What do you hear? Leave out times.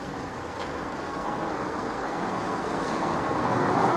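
Car traffic on a wet road: tyres hissing on the wet asphalt with some engine noise.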